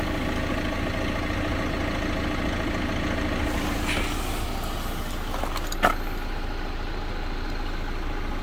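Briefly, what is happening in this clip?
Hyundai Avante's engine idling steadily, with a few faint clicks.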